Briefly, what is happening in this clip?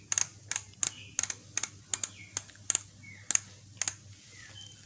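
Pacific cup-and-cone freehub ratcheting as its freehub body is turned by hand.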